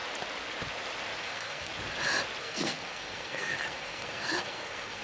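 Steady rain falling, with a few short soft sniffs from a woman.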